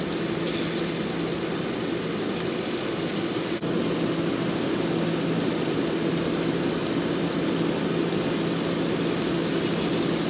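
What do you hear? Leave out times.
Floured chicken pieces deep-frying in hot vegetable oil in a pot.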